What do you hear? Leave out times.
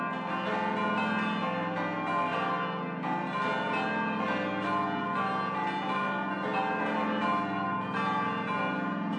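A set of large church bells hung in an open bell gate, eight bells weighing from 220 kg to 2800 kg, ringing together in a dense, overlapping peal.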